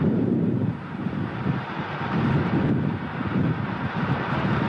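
Loud, steady rumbling noise with wind buffeting the microphone, no distinct tones or strikes.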